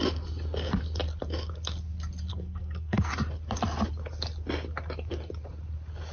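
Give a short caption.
Close-up chewing and crunching of a mouthful of salad, with two sharp knocks.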